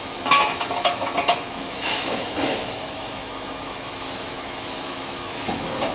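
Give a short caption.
Hot-forging line with an induction heating furnace and a forging press: a steady machine hum broken by loud metal bangs and clanks in clusters as the glowing billets are handled and pressed.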